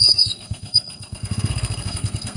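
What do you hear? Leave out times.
Small motorcycle engine running at low revs while towing a cart loaded with heavy timber beams.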